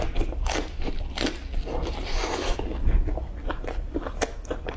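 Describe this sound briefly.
A person biting into and chewing fried sausage wrapped in a lettuce leaf, picked up close by a clip-on microphone: a continuous run of crisp crunching clicks.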